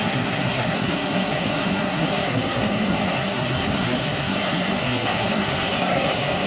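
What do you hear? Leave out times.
The 2006 Volvo VNL semi tractor's Cummins ISX 14.9-litre inline-six turbo diesel runs steadily as the truck drives and turns.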